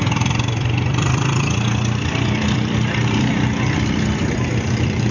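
Boat engine running steadily at a low, even pitch.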